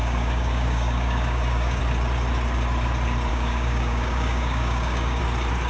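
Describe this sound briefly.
Volvo FM410 truck's six-cylinder diesel engine idling steadily, a deep even hum with no revving.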